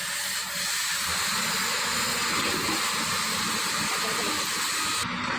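XCMG XE210i crawler excavator's diesel engine running steadily, with a loud steady hiss over it that cuts off abruptly near the end.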